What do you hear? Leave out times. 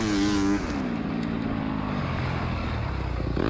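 Dirt bike motors revving up and down while racing over an indoor arenacross track, heard from on board one of the bikes.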